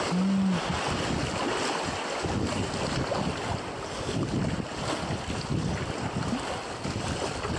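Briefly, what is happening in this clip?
Fast, choppy river water rushing through small rapids.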